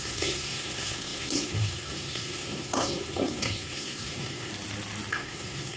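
Sliced onions sizzling steadily in hot oil, stirred with a metal spatula that scrapes and clinks against the pan a few times.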